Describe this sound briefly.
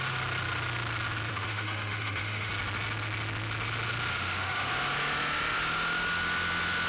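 Motorcycle engine running loudly as the bike is ridden at speed, its pitch holding fairly steady with slow rises and falls, over the rush of wind at a camera mounted low on the fairing.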